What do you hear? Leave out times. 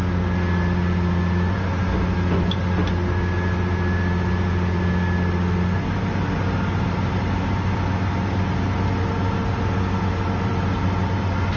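CAT 321C excavator's diesel engine running steadily under working load, heard from inside the cab, with a whine that dips and rises in pitch as the boom and bucket move.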